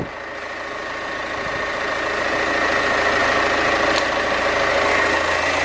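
Citroen C5 idling while its Hydractive suspension pump runs, a steady whine that grows louder as the pump primes and self-bleeds the system and raises the car.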